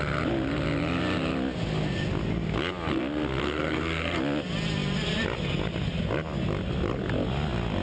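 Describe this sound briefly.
Motocross bike engine at racing speed, revving hard, its pitch rising and falling again and again with throttle and gear changes, under a dense rush of wind and track noise.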